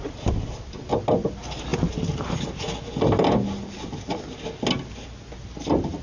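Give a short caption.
Irregular knocks, clicks and scraping from hands and a screwdriver on the sheet-metal cabinet of an air handler as the blower assembly is screwed in at the top.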